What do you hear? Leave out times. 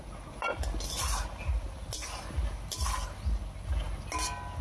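Flat metal spatula scraping and clinking against a metal wok while stirring starfruit pieces simmering in jaggery syrup.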